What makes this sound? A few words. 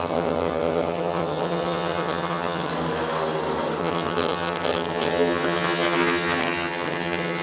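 speedway motorcycle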